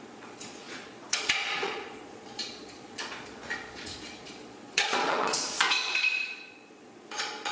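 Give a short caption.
A steel pry bar knocked and levered against a welded-on bracket on a steel Land Rover axle casing, making irregular metal-on-metal clanks and scrapes.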